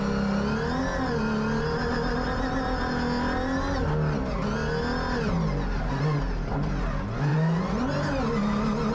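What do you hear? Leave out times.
Toyota Hilux rally-raid car's engine revving hard as it drives through sand dunes, its pitch rising and falling again and again with the throttle.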